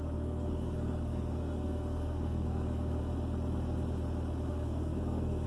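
2003 Ford Focus's four-cylinder engine idling steadily, heard from inside the cabin, while still warming up.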